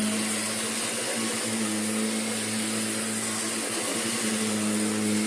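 Kirby Sentria upright vacuum cleaner running steadily while pushed over a rug: a constant motor hum over airflow hiss, the pitch wavering slightly as it moves.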